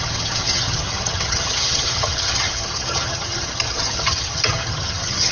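Wooden spatula stirring thick mutton curry in a pan over a steady sizzle of frying, with a few scrapes and clicks of the spatula against the pan, one sharp click near the end.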